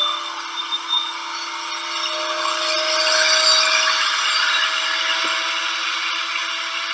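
Small electric woodworking machine running, a steady motor hum with the hiss of wood being shaped against it, loudest about three and a half seconds in. Heard through a video call's audio.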